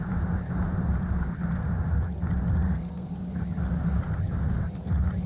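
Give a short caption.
Steady low rumble of a coach's engine and tyres, heard from inside the passenger cabin while cruising on a motorway.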